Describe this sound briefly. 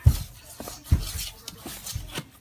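A Maltese puppy scrabbling and wriggling inside a cardboard box: irregular scraping, rustling and knocks on the cardboard, with a hand rubbing its fur.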